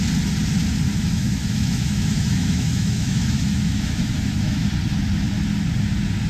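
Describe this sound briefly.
Steady, unbroken mechanical drone with a strong low hum, running evenly throughout.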